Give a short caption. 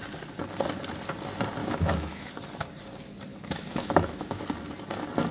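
Painted reformed gym chalk chunks crushed by hand: dry crunching and crackling as the chalk and its thin painted shell break apart, with a few louder crunches as bigger pieces give way.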